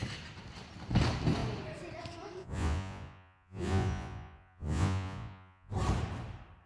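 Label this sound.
trampoline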